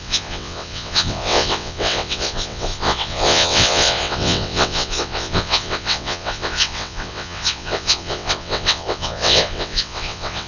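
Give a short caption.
Close-miked chewing and mouth sounds of a person eating.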